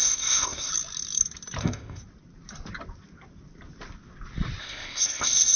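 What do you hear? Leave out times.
Fishing reel buzzing in bursts under the load of a big snapper on the line.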